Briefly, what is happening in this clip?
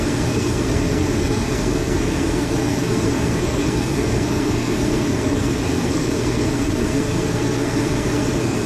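A steady, unchanging low mechanical drone, like a motor running.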